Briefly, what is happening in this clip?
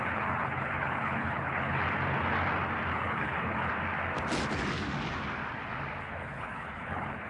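Aerial bombs exploding on a bombing range: a continuous heavy rumble of blasts.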